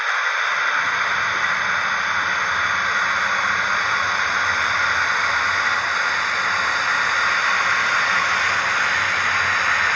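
Piko H0-scale BR 194 model electric locomotive pulling away with a freight train: a steady loud hiss, the blower sound of the sound-equipped model, with a low rumble of the model's motor and wheels on the track coming in about half a second in as the train starts rolling.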